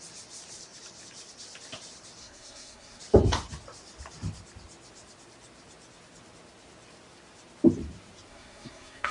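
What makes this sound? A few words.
cat scratching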